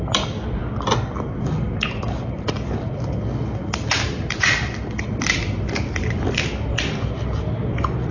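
Crisp, hollow panipuri shells (puris) cracking and crunching as they are broken open: a string of sharp, separate cracks, the loudest cluster about three and a half to four and a half seconds in.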